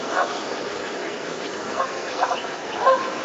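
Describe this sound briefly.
Canada geese honking: a handful of short calls from a flock, scattered through, some close together.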